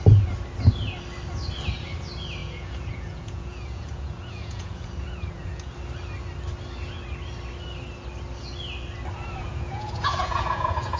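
Osceola wild turkey gobbler gobbling from the roost near the end, a loud rattling gobble. Songbirds sing short falling chirps throughout the predawn chorus, and two dull thumps come about half a second and half a second in.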